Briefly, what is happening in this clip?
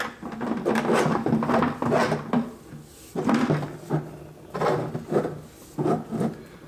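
Plastic clattering: PVC pipe legs and elbow fittings knocked, rubbed and pushed onto a plastic bucket, a run of irregular knocks and scrapes.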